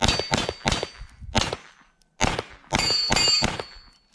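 Browning Buck Mark .22 LR semi-automatic pistol firing eight shots at an uneven pace over about three and a half seconds. Hits on steel targets ring with a high clang, loudest after the last three quick shots.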